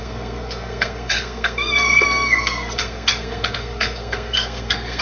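A kitten meows: one drawn-out meow about one and a half seconds in that drops slightly at its end, then a shorter meow near the end. Scattered light clicks are heard between the meows.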